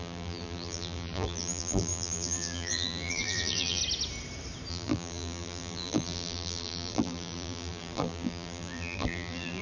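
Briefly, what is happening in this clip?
Forest birds singing, with repeated rapid high trills, over a series of sharp knocks and cracks of dead wood as a rotten fallen log is kicked and broken apart.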